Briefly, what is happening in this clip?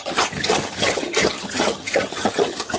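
Black piglets feeding, with a dense, irregular run of wet smacking and chewing noises and an occasional grunt.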